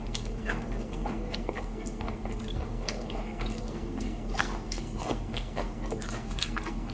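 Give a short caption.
Close-up chewing of mutton biryani eaten by hand: many short, wet mouth clicks, over a steady low hum.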